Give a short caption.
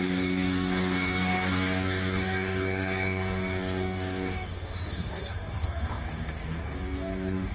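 KTM 250 cc single-cylinder racing motorcycles running at low revs as they ride slowly past.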